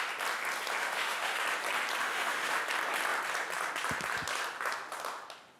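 A small audience applauding, steady clapping that tapers off and stops near the end.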